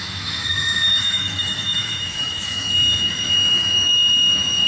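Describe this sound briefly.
Freight cars of an intermodal train rolling past close by, their steel wheels squealing against the rails in long, steady, high-pitched tones that slowly shift in pitch over the rumble of the cars.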